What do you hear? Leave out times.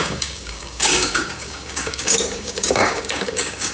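Dishes and cooking utensils clinking and knocking against one another in an irregular series of sharp strikes, some ringing briefly, as stir-fried chicken and vegetables are ladled from a pot onto a china plate.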